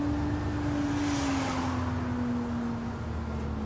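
Scania N94UB single-decker bus engine and driveline running in slow traffic, heard from inside the saloon: a low hum with a steady whine that drifts slowly down in pitch as the bus eases off, and a brief soft hiss midway.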